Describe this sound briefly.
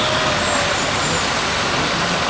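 Steady outdoor background noise.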